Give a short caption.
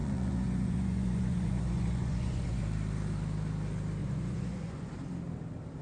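A car engine running close by.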